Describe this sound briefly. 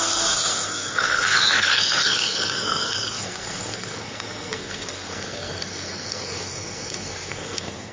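Surgical suction hissing steadily, with the whine of an implant drill handpiece running through a guide sleeve.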